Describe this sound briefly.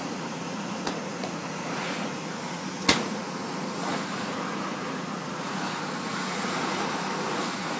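Canister vacuum cleaner running, a steady hum under a hiss of air through the hose that swells and fades as the floor nozzle is moved about. A few sharp knocks of the nozzle against the floor stand out.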